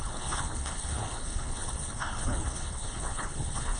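A steady low rumble of background room noise with a few faint, brief rustles and no speech.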